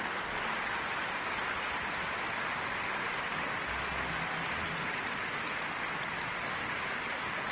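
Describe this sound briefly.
A large audience applauding steadily.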